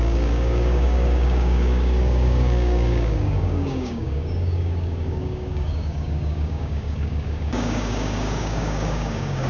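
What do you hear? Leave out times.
Engine of a Gehl 540 articulated wheel loader running as it drives a feed pusher along the alley, its note rising and falling.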